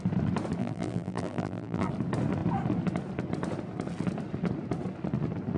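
Fireworks and firecrackers going off all around: a dense, irregular run of sharp bangs and pops over a steady low rumble of more distant explosions.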